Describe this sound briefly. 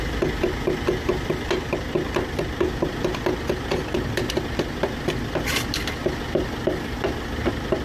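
A rod knocking a piston down through a ring compressor into a cylinder bore of a Hyundai Verna diesel engine block.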